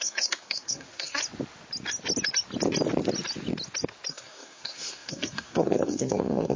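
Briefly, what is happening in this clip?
A weka rummaging at a nylon backpack: quick pecks and taps of its beak on the straps and buckles.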